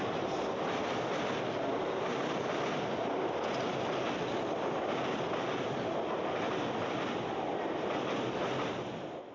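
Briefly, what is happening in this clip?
Freight train of container wagons rolling past at close range.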